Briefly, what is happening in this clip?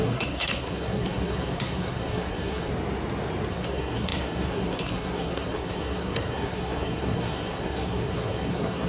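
A few scattered sharp clicks and knocks of metal parts and tools being handled while a bent metal rod is worked back straight.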